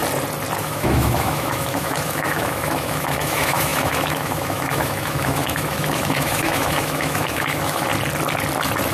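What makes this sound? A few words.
boiling curry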